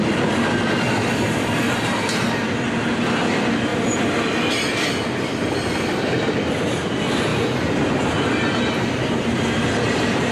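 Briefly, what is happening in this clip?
Double-stack intermodal freight train's loaded well cars rolling past close by: a loud, steady rumble of steel wheels on rail with clickety-clack from the trucks and brief sharp clanks now and then.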